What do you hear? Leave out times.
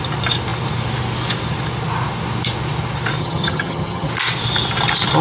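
Scattered small metallic clicks and clinks from hands working on a reel-to-reel deck's transport, where the rewind brake's adjusting nut has just been twisted to ease its pressure, over a steady low hum.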